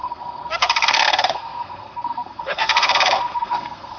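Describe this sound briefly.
Sandhill cranes calling.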